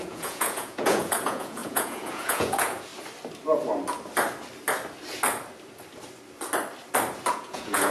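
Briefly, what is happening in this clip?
Table tennis rallies: the ball clicking quickly off bats and table, in runs of strikes with short pauses between points.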